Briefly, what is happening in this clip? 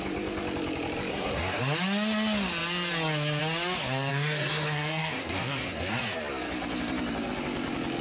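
Two-stroke chainsaw running at high revs and cutting wood.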